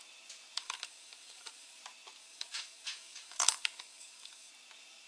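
Kimchi being scraped out of a plastic container with a utensil and dropping into a bowl: scattered soft clicks and small wet plops, the loudest cluster a little before three and a half seconds in.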